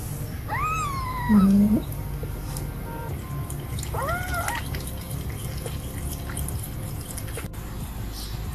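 Newborn kittens mewing: two short, high, rising-and-falling mews, about half a second in and again about four seconds in. Just after the first mew comes a brief, louder low-pitched sound.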